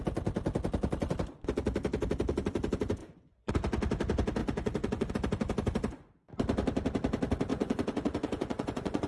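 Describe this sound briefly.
Full-auto AK-pattern rifles and pistols firing long bursts, about a dozen one after another, each stopping abruptly before the next.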